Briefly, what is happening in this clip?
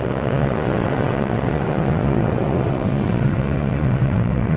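Twin jet engines of a Boeing 757-300 airliner, a steady loud rumble as it lines up and starts its take-off roll.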